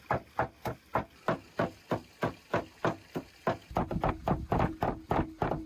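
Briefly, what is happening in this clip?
Heavy cleaver cutting raw meat on a wooden board, with scattered knocks of the blade on the wood.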